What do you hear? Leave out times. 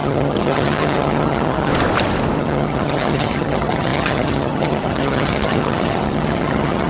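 Small surf waves breaking and washing over shallow sand, the foam fizzing and hissing, with wind buffeting the microphone as a low rumble.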